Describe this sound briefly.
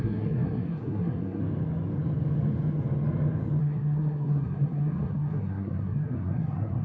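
Grand Prix racing hydroplane engine running at speed as the boat passes.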